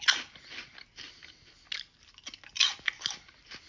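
A person biting and chewing close to the microphone: a few sharp, irregular crunches with quieter mouth noise between.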